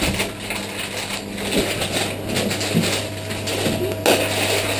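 Handling noise from a GoPro HD Hero2 as it is moved and fitted: faint rustles and small knocks over a steady low hum, with one sharp click about four seconds in.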